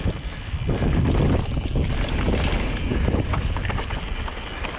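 Wind buffeting an action camera's microphone while a mountain bike rides fast over a dirt forest trail, with tyre rumble and scattered clicks and rattles from the bike. The noise swells at the start and eases a little near the end.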